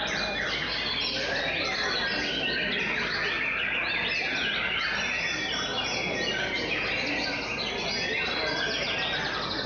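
Many caged white-rumped shamas singing at once in a contest round, their overlapping songs a dense stream of rapid whistles, chirps and trills. A run of fast repeated notes comes near the end.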